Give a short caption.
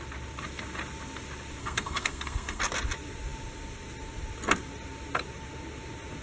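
Hand work in a car's engine bay.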